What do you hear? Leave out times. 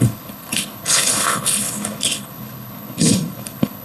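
Pocketknife blade picking and cutting the stitching of a sewn-on fabric label, close up: a run of short sharp clicks and snips as threads give.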